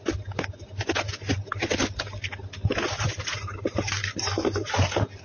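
Knife slitting the packing tape on a cardboard parcel with sharp clicks and scrapes, then cardboard flaps and a paper leaflet rustling from about two and a half seconds in as the box is opened.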